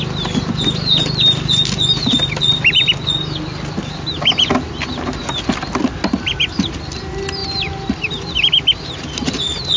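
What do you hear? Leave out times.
Newborn Pekin ducklings peeping: many short, high, downward-sliding peeps, often in quick runs.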